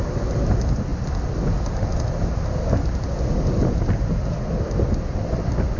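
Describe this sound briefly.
Steady wind buffeting on the microphone and road rumble from a car driving at speed.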